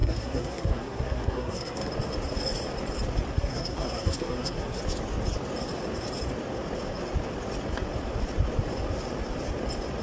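Graphite pencil scratching over paper while shading, with irregular soft low bumps throughout.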